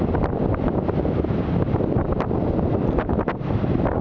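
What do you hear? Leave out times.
Strong wind buffeting the camera's microphone, a loud, steady rumble with a few brief crackles.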